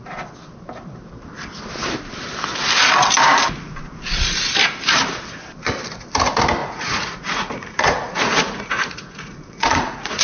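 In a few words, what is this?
marking tools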